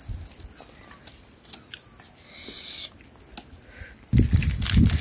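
Steady high-pitched buzzing of an insect chorus, with scattered faint clicks. From about four seconds in come loud, irregular low thumps and rumbling.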